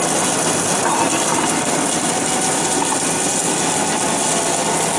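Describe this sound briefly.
Automatic GTAW (TIG) welding arc on a rotating carbon steel pipe during the root pass: a steady high hiss.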